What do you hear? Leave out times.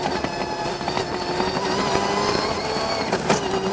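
Rally car engine running hard, heard from inside the stripped, caged cabin, its pitch climbing slowly between several brief breaks at gear changes. Sharp clicks and knocks of loose stones hitting the car come through over the engine.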